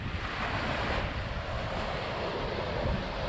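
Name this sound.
ocean waves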